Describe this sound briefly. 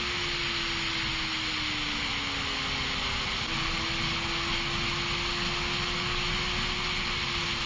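Heavy wind rush on the microphone of a motorcycle at highway speed. Under it, a motorcycle engine note slowly rises and falls in pitch, with a couple of sudden pitch steps.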